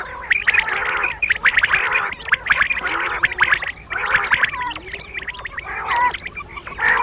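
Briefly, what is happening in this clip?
Female common quail calling: rapid, raspy calls repeating one after another with hardly a pause, the kind of call played to lure quail for hunting.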